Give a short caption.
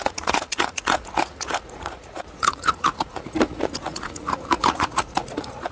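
Close-miked crunching of hard, dry pink bars being bitten and chewed: a dense run of crisp cracks and crumbly snaps.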